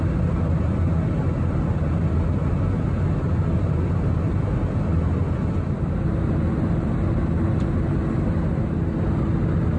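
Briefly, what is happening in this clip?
Airbus A320 passenger cabin noise in flight: the steady low drone of the jet engines and airflow heard from a seat.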